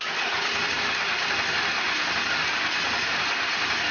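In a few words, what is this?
truck engine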